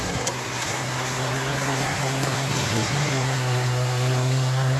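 Motorcycle engine running with a steady low hum, growing louder over the first few seconds as it rides through shallow floodwater, over a constant wash of water noise.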